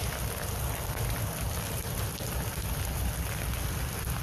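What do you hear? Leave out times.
Rain falling steadily, with scattered sharp ticks of single drops.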